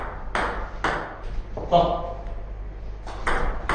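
Table tennis rally: a celluloid-type ball clicking off the bats and the table, a quick run of hits and bounces about half a second apart, then a few more clicks in quick succession near the end.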